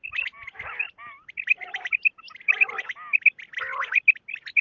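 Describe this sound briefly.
Female quail (batair) calling: a dense, continuous run of short, high chirps, the kind of call track played to lure quail.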